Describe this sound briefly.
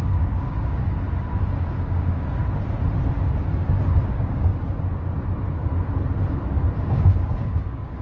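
Road noise inside a car cruising on a freeway: a steady low rumble of tyres and engine, with a thin steady tone running above it.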